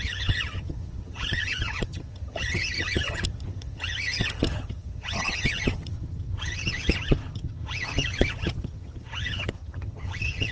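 Spinning reel cranked in short spurts, about one a second, its gears and line whirring as a fish is reeled up from the bottom, with a few light clicks. A steady low rumble runs underneath.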